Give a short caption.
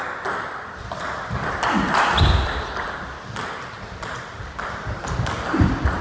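Table tennis ball clicking off bats and table in rallies.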